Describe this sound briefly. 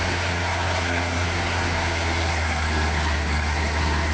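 GAZ-69 off-road vehicle's engine running.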